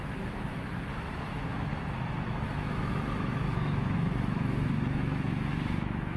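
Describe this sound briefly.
Oxy-fuel cutting torch burning through steel angle iron: a steady rushing hiss of gas and flame.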